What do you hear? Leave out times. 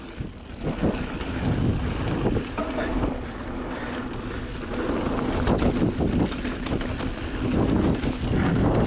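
Canyon Spectral full-suspension mountain bike riding fast down a dirt trail: tyres rolling over packed dirt and leaves, with the bike clattering and knocking over bumps throughout.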